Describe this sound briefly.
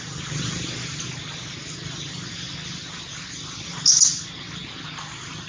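Outdoor ambience of a steady, high insect-like hiss.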